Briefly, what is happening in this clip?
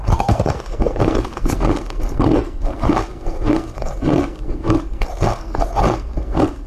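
Close-up eating sounds: a person biting and chewing mouthfuls of a crumbly brown food.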